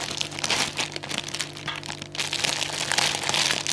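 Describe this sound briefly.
Clear cellophane wrapping on a gift package of sweets crinkling and rustling as it is handled and pulled at, in a dense run of irregular crackles.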